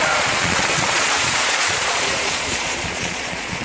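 Steady rushing wind noise over the microphone with the low rumble of a moving vehicle.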